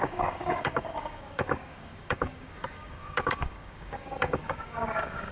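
A computer mouse clicking about ten times at uneven intervals, each click short and sharp.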